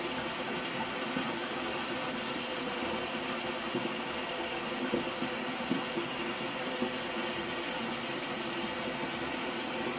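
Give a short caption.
Shower running: a steady hiss of spraying water.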